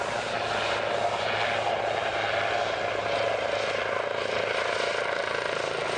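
Helicopter in flight overhead: a steady rotor and turbine sound.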